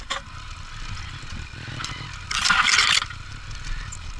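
Motorcycle engine running while the bike is ridden along a bumpy dirt track, heard as a steady low rumble. A brief louder scraping hiss comes about two and a half seconds in.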